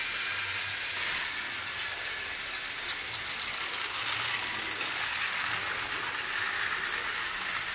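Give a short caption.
Battery-powered toy train engines running on plastic track: a steady whirring of small motors and gears with the rattle of wheels on the track, and a faint whine that wavers a little in pitch.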